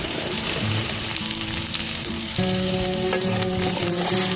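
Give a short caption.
Chopped onions sizzling as they fry in hot oil in a wide metal karai, stirred and turned with a long spatula that scrapes against the pan.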